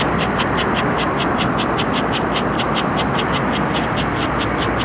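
Night insects chirping in a steady, fast pulse, about seven chirps a second, over a steady background rush of noise.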